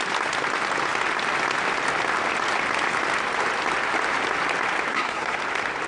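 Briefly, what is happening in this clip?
Crowd applauding.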